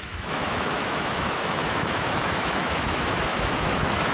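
Heavy rain falling, a steady hiss that suddenly grows louder about half a second in.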